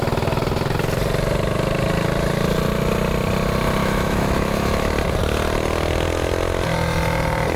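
Mini bike engine running steadily as the bike is ridden, its pitch slowly easing down, with a brief drop in revs about six and a half seconds in.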